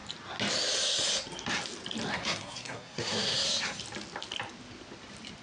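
Fingers mixing and squeezing rice with curry on a plate, giving soft wet squishing sounds, with a couple of sharp clicks near the start.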